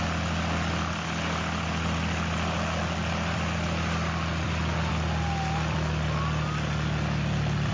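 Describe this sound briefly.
Single-engine high-wing propeller plane's piston engine idling steadily on the ground, propeller turning.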